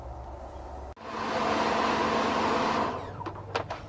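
High-pressure washer spraying water onto a wrought iron pot plant holder and concrete for about two seconds, a steady hiss over the machine's low hum, then the spray stops. A few sharp knocks follow near the end.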